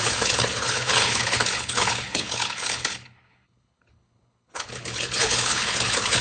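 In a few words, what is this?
toy cars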